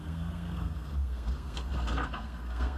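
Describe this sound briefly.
Turbo-diesel engine of an Isuzu D-Max V-Cross pickup running at low revs as it crawls along a rough, rocky track, heard from inside the cab. The engine pitch drifts up and down a little.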